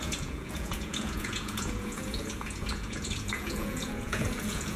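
Battered fish fillet pieces deep-frying in very hot oil in a pot: a steady sizzle with scattered crackles and pops.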